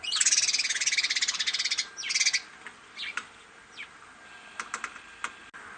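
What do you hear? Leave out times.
House sparrow at a shiny metal downpipe.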